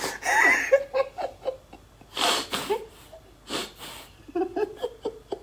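A man laughing with his hands over his mouth, in several short breathy bursts separated by brief pauses.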